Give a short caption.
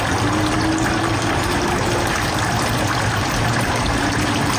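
Running water trickling and splashing steadily without a break.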